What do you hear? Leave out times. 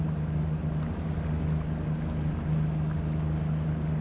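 Outboard motor of a small open passenger boat running at a steady cruising speed, a constant low drone, with water rushing past the hull and churning in the wake.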